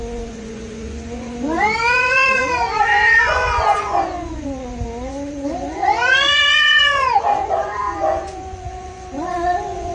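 Two cats yowling at each other in long, drawn-out wails that rise and fall in pitch, one low steady moan under higher swelling cries, the voices overlapping. The loudest swells come about two seconds in and again about six seconds in. This is the threat caterwauling of a face-to-face cat standoff.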